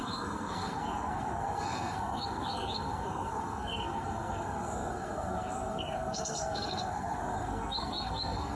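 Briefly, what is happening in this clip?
Small birds chirping faintly, short high notes scattered throughout and often in quick runs of three or four, over a steady low background noise.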